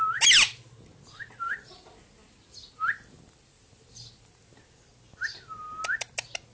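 Pet rose-ringed parakeet giving short, hooked whistled chirps every second or so, with one loud harsh screech about half a second in. A quick run of sharp clicks comes near the end.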